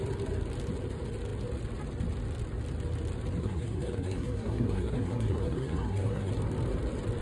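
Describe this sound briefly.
Vehicle driving, heard from inside the cabin: a steady low engine and road rumble.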